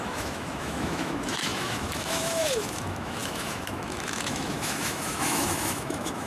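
Leafy greens being picked by hand: stems snapping and leaves rustling, with one sharp snap about one and a half seconds in and a longer rustle later on.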